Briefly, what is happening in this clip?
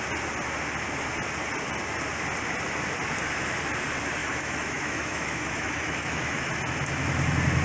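Steady heavy rain falling during a thunderstorm.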